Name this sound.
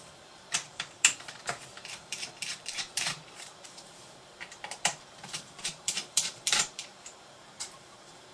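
screwdriver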